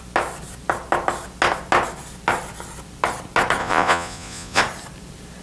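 Handwriting on a writing surface: a quick, irregular run of short faint strokes as an equation is written out, stopping about five seconds in.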